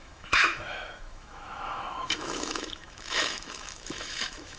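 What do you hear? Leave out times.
A man drinking from a glass close to the microphone.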